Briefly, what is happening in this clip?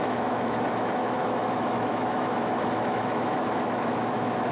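1955 King 100-inch vertical turret lathe running: a steady machine hum with several constant tones over an even mechanical noise, unchanging throughout.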